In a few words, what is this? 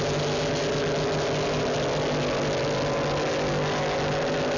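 racing powerboat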